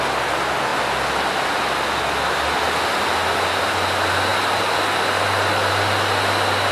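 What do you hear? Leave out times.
Rushing river water: a steady, even roar of fast-flowing current.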